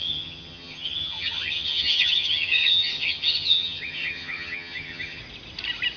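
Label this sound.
bird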